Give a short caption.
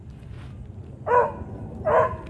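A dog barking.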